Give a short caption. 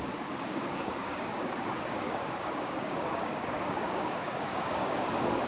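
Steady wind blowing across the microphone and through the leaves of the trees, an even rushing noise.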